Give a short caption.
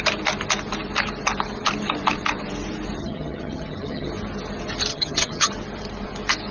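Crisp, hollow fried kachori and puri shells cracking and crackling as gloved fingers break holes in their tops.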